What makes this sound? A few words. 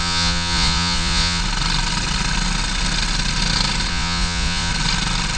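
kart engine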